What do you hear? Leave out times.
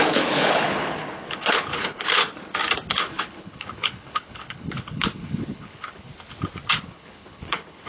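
Carcano M38 6.5mm bolt-action short rifle firing six shots, each with a long echoing tail.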